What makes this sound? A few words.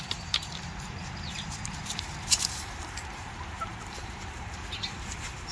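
chicken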